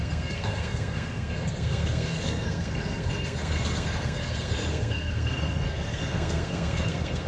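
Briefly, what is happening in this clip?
Freight train of autorack cars rolling slowly past: a steady low rumble of wheels on rail with occasional clicks over the joints. A faint, steady high-pitched whine runs over it.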